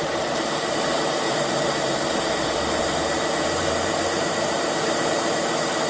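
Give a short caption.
Small electric water pump of a model RC fire truck running steadily, a whine of several steady tones over the hiss of the foam jet from its roof monitor.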